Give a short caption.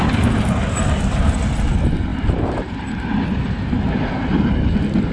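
Diesel snowplow truck passing close by and driving away.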